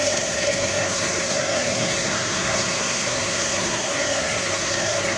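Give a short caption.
StarQ W3 1800 W electric pressure washer, its induction motor and pump running with a steady humming whine while the high-pressure jet hisses against a scooter.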